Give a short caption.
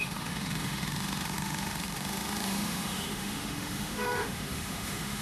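Car horns honking in slow, congested traffic, heard from inside a car over a steady low engine and road rumble.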